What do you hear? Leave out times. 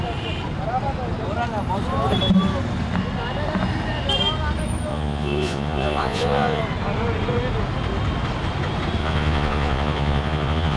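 Busy roadside market: people's voices talking over the running of passing motorbikes and auto-rickshaws.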